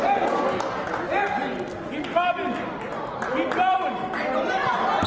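Coaches and spectators shouting encouragement at wrestlers mid-bout, several voices calling out one after another almost without a break, with a few short knocks.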